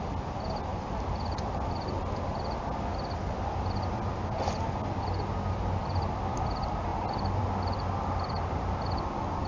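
Wind rushing over the microphone, with a cricket chirping at an even pace of about one and a half chirps a second.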